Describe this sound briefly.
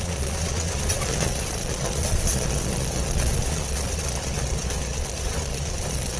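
A railroad track motorcar (speeder) running slowly along the rails, heard from inside its cab: a steady engine drone with occasional clicks from the wheels over rail joints.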